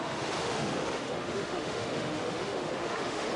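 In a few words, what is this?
sea waves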